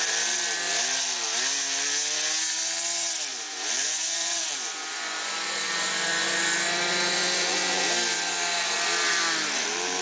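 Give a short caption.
Engine of a radio-controlled scale Cessna model plane, a .61-size model engine.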